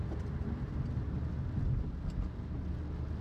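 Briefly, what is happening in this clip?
Car driving on a wet road, heard from inside the cabin by a dashcam: a steady low rumble of engine and tyres.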